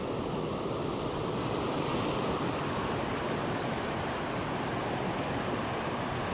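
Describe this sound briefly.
Waterfall and rocky stream rushing: a steady, even wash of water noise.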